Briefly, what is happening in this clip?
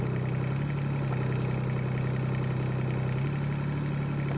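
Kubota KX36-3 mini excavator's diesel engine running steadily while the boom and bucket dig, with a few sharp clicks and knocks from the digging now and then.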